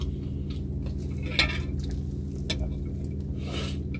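Eating sounds of crispy pata (deep-fried pork leg): wet chewing with small clicks and a short burst about one and a half seconds in, then a brief rustling tear near the end as the fried leg is pulled apart by hand. A steady low hum runs underneath.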